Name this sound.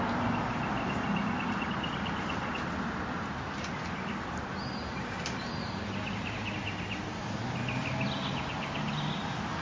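bird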